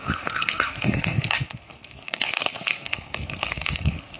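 Heap of burning straw crackling, with many sharp irregular pops. A wavering high tone is heard during the first second.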